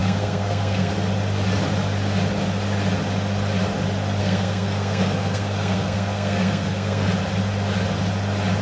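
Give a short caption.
A row of Hotpoint washing machines started together on a spin-only programme, their motors and drums running with a steady low hum.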